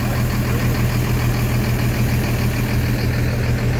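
Large vehicle engine idling steadily, a low even hum with no change in pitch.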